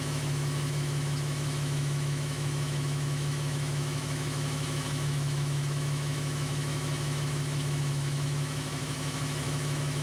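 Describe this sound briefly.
Jeep engine idling at about 800 RPM and driving a belt-driven Sanden AC compressor converted for onboard air, with a steady hiss of air filling a tire through an inflator chuck.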